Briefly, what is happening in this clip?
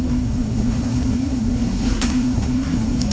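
A steady electrical hum over low rumble, the background noise of a computer screen-recording setup.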